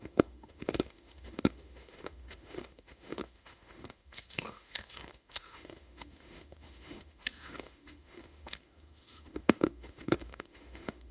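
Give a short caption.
Close-miked crunching and chewing of shards of a fired clay pot, with sharp irregular cracks as the pieces break between the teeth.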